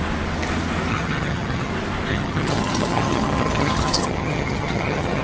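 Water pouring from a watering can into the soil of potted plants, a faint steady trickle.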